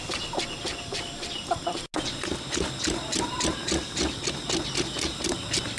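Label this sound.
scraping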